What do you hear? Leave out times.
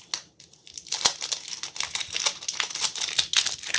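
Soap wrappers being torn open and crinkled in four long stretches, each ended by a sharp clack as a bare bar is set down on the plate.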